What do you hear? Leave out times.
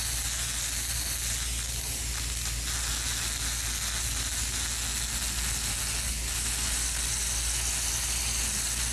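Gravity-feed airbrush spraying white acrylic paint.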